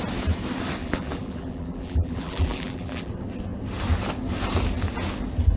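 Nylon down jacket rustling and crinkling as a cat pushes its head into it and shifts its paws on the fabric, with a few soft thumps, the firmest near the end.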